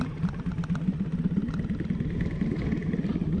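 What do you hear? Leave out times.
Small boat's outboard motor running steadily at trolling speed: an even low drone.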